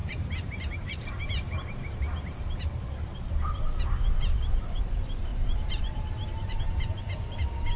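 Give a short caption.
Field ambience of many birds calling: quick repeated chirps and trills.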